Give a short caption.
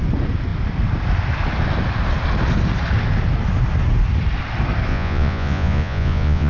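Wind buffeting the microphone in a loud, gusting low rumble.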